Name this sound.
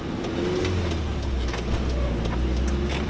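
van engine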